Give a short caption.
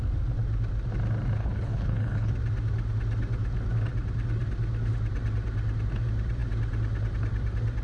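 Outboard motor on a small Carolina Skiff running steadily underway, driving the boat at a constant speed with a steady low drone.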